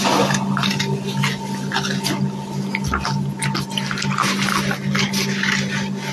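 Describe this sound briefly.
A dog chewing and crunching small round treats, with irregular crisp crunches and clicks of its teeth. A faint steady hum lies underneath.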